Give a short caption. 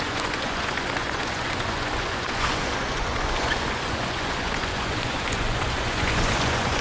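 Heavy rain falling on lake water: a steady hiss with many scattered drop taps, a few of them sharper and closer.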